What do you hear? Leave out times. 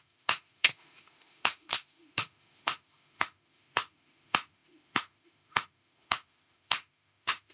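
Hand hammer forging a red-hot steel bar on an anvil.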